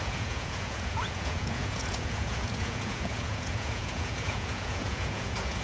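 Steady patter of rain, an even hiss with scattered faint ticks, and one short faint rising chirp about a second in.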